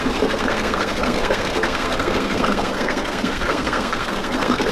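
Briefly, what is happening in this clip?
Water pouring from bamboo spouts and splashing over a small bamboo water wheel into the pool, a steady rush of falling water.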